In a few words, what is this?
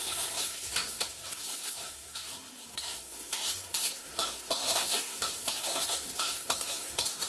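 frying egg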